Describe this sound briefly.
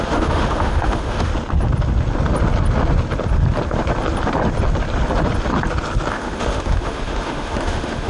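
Mountain bike descending a loose gravel and rock trail: tyres crunching over stones with frequent knocks and rattles as the bike hits bumps, and a low wind rumble on the camera microphone.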